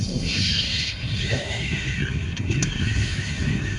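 Wind on the microphone outdoors on a boat: a low, uneven rumble under a steady hiss, with a brief rising note about one and a half seconds in.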